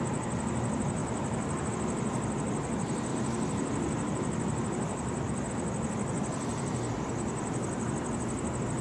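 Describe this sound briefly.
Steady background hum of a city at night, even throughout, with a faint steady high-pitched buzz above it; no thunder is heard.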